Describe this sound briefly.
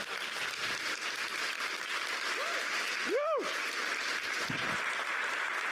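Large audience applauding steadily.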